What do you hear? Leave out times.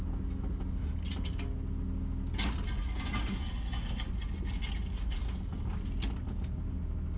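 JCB 3-tonne mini excavator's diesel engine running steadily under load, heard from inside the cab. Its hydraulics work the boom and bucket.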